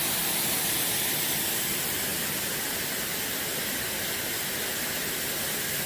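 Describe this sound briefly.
Mountain stream cascading over granite ledges and small waterfalls, a steady rushing of water whose tone shifts slightly a couple of times.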